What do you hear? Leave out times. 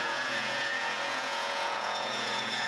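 Holden VR Commodore doing a burnout: the engine is held high in the revs while the rear tyres spin in clouds of smoke.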